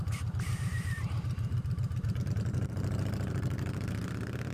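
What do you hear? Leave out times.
Victory Jackpot's V-twin engine running under way.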